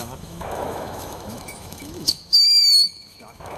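Ground fountain firework lit and spraying sparks with a hiss, then a sharp pop about two seconds in and a loud, steady shrill whistle lasting about half a second.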